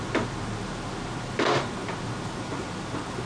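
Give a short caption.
Handling of a metal helping-hands clamp holding a circuit board.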